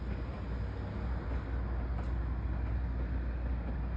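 Lit passenger coaches of a train rolling past: a steady low rumble of wheels on the track.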